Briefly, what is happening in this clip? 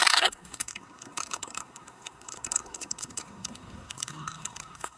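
Metal hand tools clinking and tapping, spanner and socket pieces knocking against a wheelchair wheel's bolts as the wheel is being taken off its drive motor: many short, light clicks.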